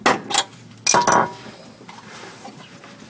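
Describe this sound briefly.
Hammer striking a steel punch to drive out a leaf spring mounting bolt.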